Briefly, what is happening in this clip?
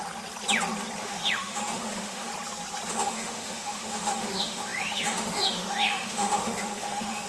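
Water jetting from a thin plastic tube and splashing onto miniature toy tractors and vehicles, rinsing off mud, over a steady hum.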